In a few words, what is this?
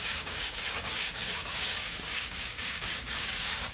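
file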